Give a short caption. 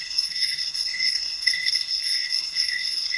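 A night chorus of crickets and other insects, several trills and chirps layered over one another.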